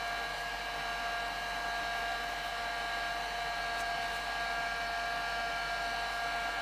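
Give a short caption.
Electric heat gun running continuously, a steady airflow hiss with a constant whine from its fan motor, as it heats craft foam to soften it for shaping.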